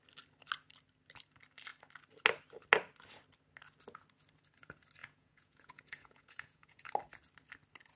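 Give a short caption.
Shiba Inu chewing and crunching a treat: a steady run of small clicks and crunches.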